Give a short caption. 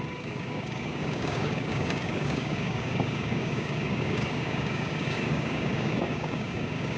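A vehicle's engine running steadily while it drives over a rough gravel road, with wind on the microphone and frequent short knocks and rattles from the bumps.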